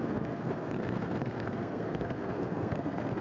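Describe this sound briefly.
Floodwater gushing up out of a street drain in a flooded road, a steady dense rush of water with faint scattered crackles, in heavy rain.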